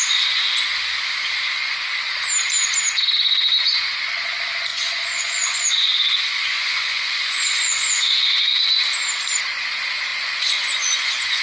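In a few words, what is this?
songbird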